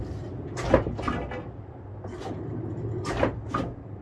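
Hand handling the plastic flush valve and hose at the bottom of a spin-down sediment filter: a few light clicks and knocks, a pair about a second in and another pair past three seconds.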